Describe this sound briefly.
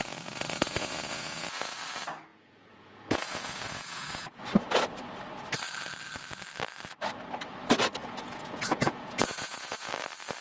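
Electric arc welding on steel plate.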